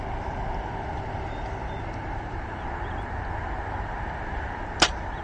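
A compound bow shot from full draw about four and a half seconds in: one sharp snap as the string is released, over a steady low background rumble.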